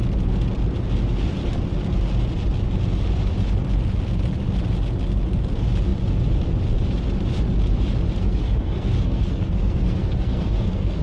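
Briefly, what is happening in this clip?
Inside the cabin of a 1997 Chevrolet Corsa Wind at highway speed: heavy rain hissing on the roof and windscreen and wet-road tyre noise over the steady drone of its 1.0 MPFI four-cylinder engine.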